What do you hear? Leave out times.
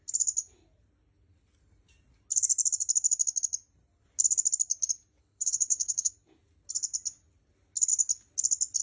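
Kemade kepala merah (red-headed kemade) calling.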